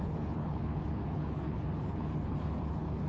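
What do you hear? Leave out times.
A party boat's engine running steadily under way, a low drone with water rushing and churning along the hull and in the wake.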